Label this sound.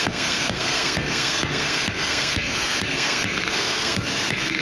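hammer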